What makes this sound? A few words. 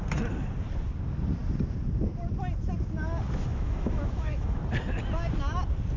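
boat motor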